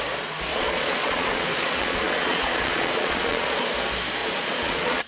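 Cordless stick vacuum cleaner running steadily, then cutting off suddenly about four and a half seconds in.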